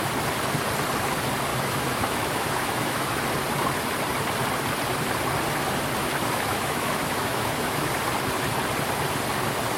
種瓜坑溪, 埔里鎮桃米里, Taiwan - Stream sound
Stream sound
Zoom H2n MS+XY
Puli Township, Nantou County, Taiwan